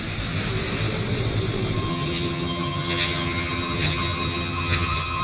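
Steady rushing wind on an open moor, swelling slightly. From about halfway come footsteps swishing through long dry grass, roughly one a second. A faint high held tone enters about a third of the way in.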